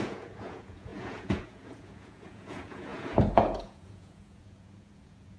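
A young schnauzer puppy scrambles on a bean bag, making several bursts of rustling and scuffing on its cover. About three seconds in, the loudest of them comes with a soft thump as the puppy comes down onto the wooden floor; then it goes quiet.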